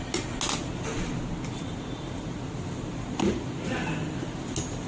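Handling of a plastic collapsible camping lantern: a few light clicks and rattles, with one sharp knock about three seconds in, the loudest sound.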